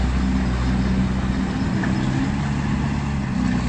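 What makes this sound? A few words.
diesel engine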